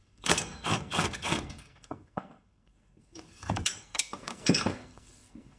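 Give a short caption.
Ratchet wrench clicking in four short runs as a socket on a long extension turns 10 mm bolts out of an engine bracket.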